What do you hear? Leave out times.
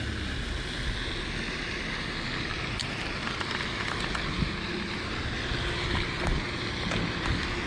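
Steady wind rumble on the microphone of a body-worn action camera.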